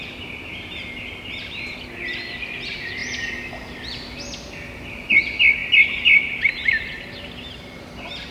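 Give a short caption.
Birds chirping in bursts of quick repeated high notes, over a faint steady hum.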